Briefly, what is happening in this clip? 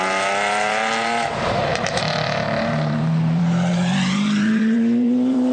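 Performance car engines accelerating past one after another, revving up and dropping back several times as they shift through the gears.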